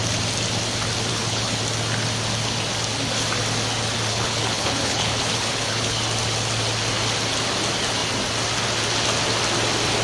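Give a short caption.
Steady hiss of rain over choppy inlet water washing against jetty rocks.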